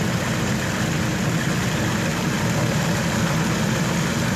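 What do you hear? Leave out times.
JCB backhoe loader's diesel engine running steadily as the backhoe digs and swings its bucket.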